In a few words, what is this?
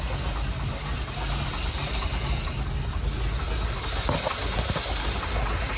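boat engine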